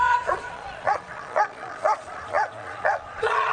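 German Shepherd barking at the protection helper in a steady series, about two barks a second, with a longer call at the start and another near the end.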